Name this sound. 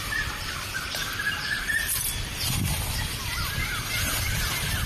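bird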